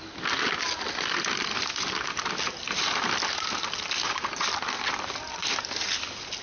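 Cast net and dry leaf litter rustling and crackling as the net is shaken out and dragged over the leaves, in a dense, uneven string of rustles starting about half a second in.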